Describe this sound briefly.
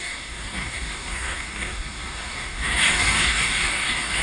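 Wind buffeting an action camera's microphone.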